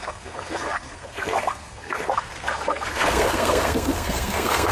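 Shallow water lapping and splashing in small irregular strokes, with a low rumble joining about three seconds in, when the sound gets louder.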